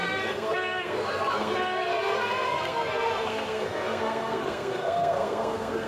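Spectators shouting and cheering over one another, many voices at once with no break, urging swimmers on during a race.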